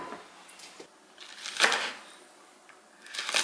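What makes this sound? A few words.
running water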